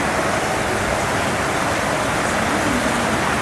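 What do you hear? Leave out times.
Steady outdoor background noise, an even hiss.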